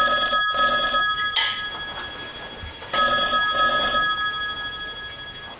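Telephone ringing: two rings about three seconds apart, each a double pulse of steady tones that fades away, with a sharp click between them.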